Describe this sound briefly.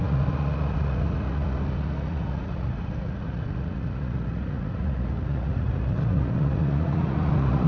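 Yamaha R7 motorcycle's parallel-twin engine under way, its pitch climbing and falling several times as the throttle is opened and closed through the gears.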